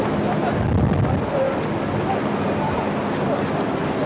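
Steady, noisy street ambience of passing traffic with indistinct voices mixed in.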